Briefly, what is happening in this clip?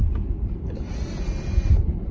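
Cordless drill driving a screw through a plastic PVC end cap into the pipe, its motor whining in short runs, with a few low knocks.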